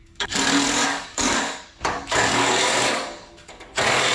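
Cordless power tool run in four short bursts on a steel truck step, each lasting roughly half a second to a second.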